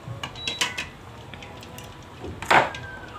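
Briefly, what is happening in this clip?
Metal kitchen tongs clicking and clacking against hard-boiled eggs and the pot as the eggs are lifted out and set down: a series of sharp, separate clicks.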